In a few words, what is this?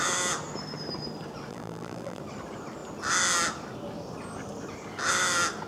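crow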